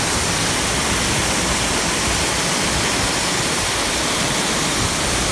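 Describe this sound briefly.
Wind buffeting the microphone over a steady rush of water from the dam's outflow.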